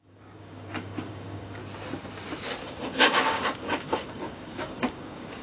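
Wooden drawer box being handled and squeezed in a one-hand bar clamp: scattered light clicks and knocks, with a longer scraping rub of wood about three seconds in.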